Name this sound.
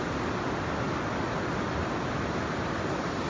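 river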